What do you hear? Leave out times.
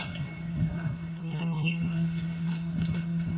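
Long-reach demolition excavator's diesel engine running steadily.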